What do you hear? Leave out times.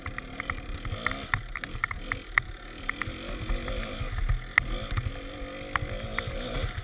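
A 2003 Kawasaki KDX 200's two-stroke single-cylinder engine revving up and down as the dirt bike is ridden.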